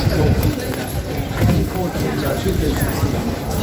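Footsteps knocking on stone paving while walking, with indistinct voices of a crowd of pedestrians around.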